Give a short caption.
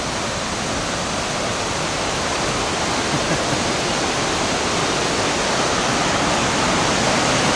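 Steady rush of a mountain waterfall and the torrent below it.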